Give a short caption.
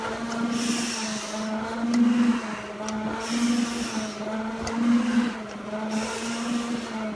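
A firefighter breathing hard through an SCBA mask and regulator.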